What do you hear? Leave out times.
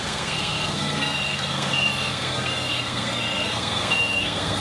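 Claas Jaguar forage harvester running under load.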